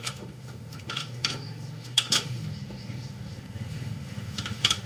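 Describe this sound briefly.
Metal tools clicking and clinking against a Mitsubishi 4D56 engine's timing belt tensioner as the belt tension is set and the tensioner bolt is tightened with a socket: a string of sharp, irregular clicks and knocks.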